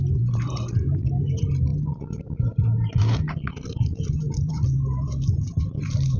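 Clear plastic tying strip crinkling and rustling in the fingers as it is wrapped and pulled tight around a bonsai trunk, with many small crackles and clicks. A steady low hum runs underneath.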